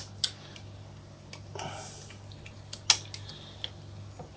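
Light handling sounds of 35mm film in an open-backed Canon EF film SLR as the film leader is drawn across toward the take-up spool: two sharp clicks at the start, a soft rustle about two seconds in, and another sharp click about three seconds in.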